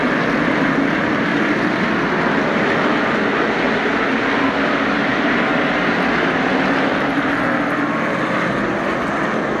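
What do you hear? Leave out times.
A pack of NASCAR Cup Series stock cars racing, their 358-cubic-inch pushrod V8 engines running loud and unbroken, the pitch rising and falling as the cars come off and into the turns.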